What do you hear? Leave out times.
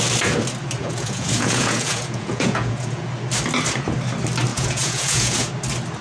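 Aluminium foil crinkling and rustling in irregular bursts as it is spread and smoothed by hand over a metal baking tray, with a faint steady hum underneath.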